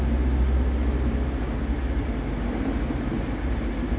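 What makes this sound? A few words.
train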